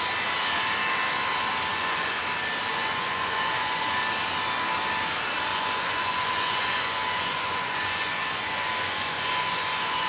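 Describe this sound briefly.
Ilyushin Il-62 airliner taxiing, its rear-mounted jet engines running steadily: a constant whine over a wash of engine noise.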